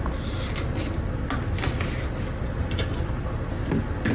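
Wooden spoon cutting into baked casserole and knocking lightly against a foil aluminium pan: quiet handling with a few sharp light clicks, one about one and a half seconds in and two close together near the end.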